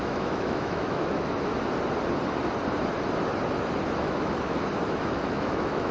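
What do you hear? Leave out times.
Steady rush of a fast-flowing hill stream, an even, unbroken water noise with no breaks or single events.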